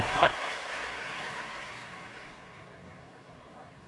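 Studio audience applause dying away over about three seconds, with a short laugh at the very start.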